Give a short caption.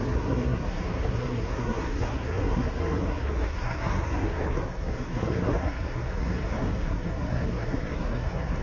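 Wind buffeting an action camera's microphone on a bicycle riding fast.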